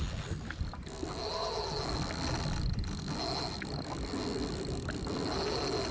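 Jet ski running at idle on choppy open water, with wind and waves on the microphone and a steady high-pitched whine that swells and fades.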